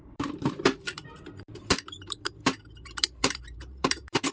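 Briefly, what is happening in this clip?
Cordless impact wrench hammering in several short bursts as it loosens the bolts on a rusty electric pump motor's end housing.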